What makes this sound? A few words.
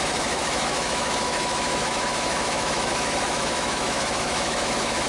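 band saw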